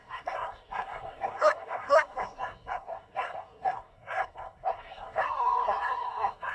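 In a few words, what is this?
dog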